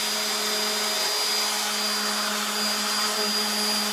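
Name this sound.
orbital sander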